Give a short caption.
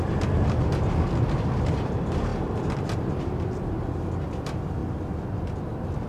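Motorhome engine and road noise heard from inside the cab while driving: a steady low rumble with a few faint clicks, easing slightly in loudness.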